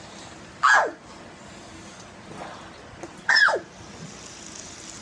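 Fidget spinner spun as hard as possible, giving a faint steady whir. Twice a short loud sound falls sharply in pitch, once about half a second in and again about three and a half seconds in.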